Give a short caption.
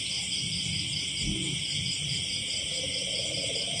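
Night chorus of crickets, a dense, steady, pulsing high trill.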